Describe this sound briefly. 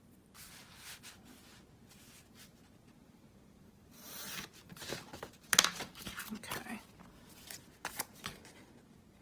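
Scissors cutting through a manila file folder.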